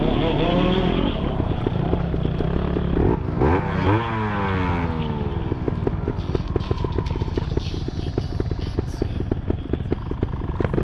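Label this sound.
motorcycle engine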